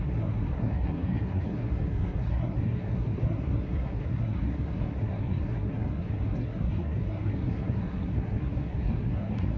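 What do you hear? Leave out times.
Steady cabin noise of an Airbus A320 airliner on descent, heard from a window seat: a loud, even rumble of engines and airflow, with a faint steady tone above it.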